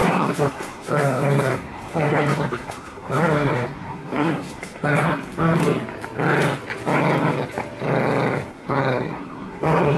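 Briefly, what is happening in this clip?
Yorkshire terrier giving play growls while tugging on a rope toy.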